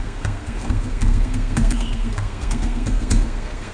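Computer keyboard keystrokes: a faint, irregular run of key presses as a password is typed.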